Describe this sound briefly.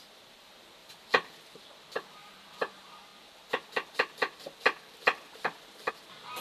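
Knife chopping an onion on a wooden cutting board.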